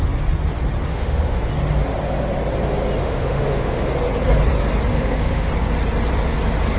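Steady rumble of distant road traffic, with two brief high thin tones, about half a second in and again around four and a half seconds in.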